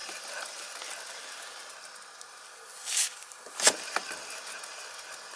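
Suzuki Let's 4 scooter wheel spinning freely on newly fitted wheel bearings, nearly silent: only a faint steady whir, with none of the rumbling that the worn bearings made. A brief swish comes about three seconds in, then a sharp click and a lighter one just before four seconds.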